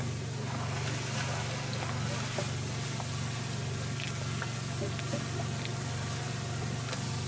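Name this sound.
boat engine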